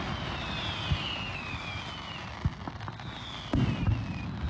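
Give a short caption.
Aerial fireworks shells bursting.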